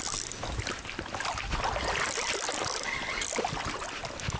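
River water running around a wading angler, with scattered sharp clicks and brief hisses from a spinning reel and line while a hooked steelhead fights.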